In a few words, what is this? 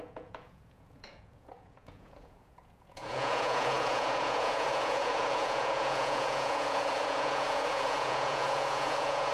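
blender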